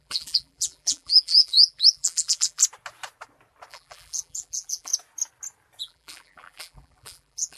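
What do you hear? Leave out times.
Caged konin, a sunbird (kolibri ninja), singing: fast runs of short, high, squeaky chirps broken up by rapid dry ticking notes, the squirrel-like calls it has learned.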